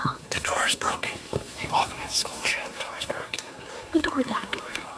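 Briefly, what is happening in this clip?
People whispering in hushed voices close to the microphone, in short irregular bursts.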